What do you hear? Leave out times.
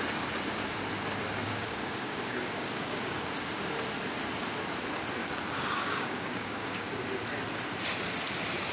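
Steady rush of strong storm wind during a tornado warning, with a few faint clicks.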